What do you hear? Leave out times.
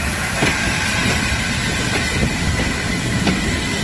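Steam train running by.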